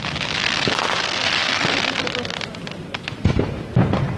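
Aerial fireworks display: a dense crackle of popping stars for about three seconds, then two sharp bangs about half a second apart near the end.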